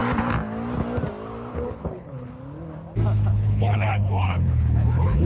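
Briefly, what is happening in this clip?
Car engines being revved hard in bursts.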